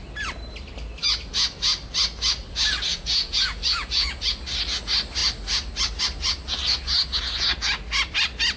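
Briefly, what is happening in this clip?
Bold-striped tit-babblers (ciung air coreng) calling.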